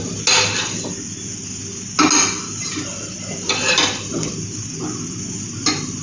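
Steel spatula scraping under poha cutlets on a non-stick pan and clinking against the plate as each is lifted over: about five sharp clinks a second or two apart, the loudest about two seconds in.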